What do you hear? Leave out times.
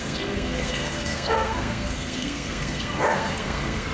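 A quick cluster of sharp clicks and knocks from handling a phone against a small telescope's eyepiece.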